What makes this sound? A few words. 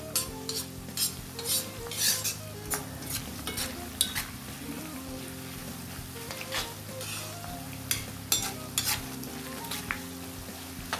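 deep frying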